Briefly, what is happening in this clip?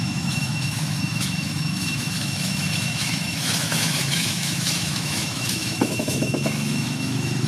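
Outdoor background noise: a steady low hum under two steady high-pitched tones.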